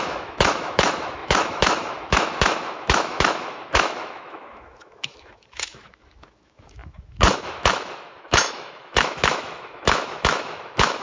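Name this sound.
pistol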